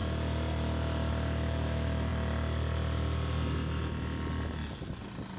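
Small outboard motor running steadily, pushing a folding boat along. About five seconds in its sound drops and turns uneven.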